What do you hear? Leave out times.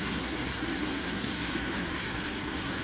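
Airbus EC120B Colibri helicopter running on the ground, its Turbomeca Arrius 2F turboshaft and turning rotor making a steady noise.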